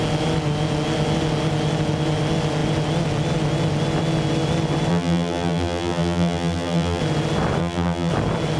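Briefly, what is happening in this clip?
DJI Phantom 2 quadcopter's four electric motors and propellers, heard from the camera slung beneath it: a steady buzzing drone with a clear pitch.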